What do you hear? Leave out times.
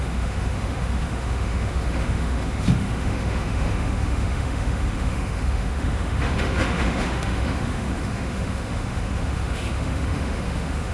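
Hitachi excavator's diesel engine running steadily under load as it works its arm.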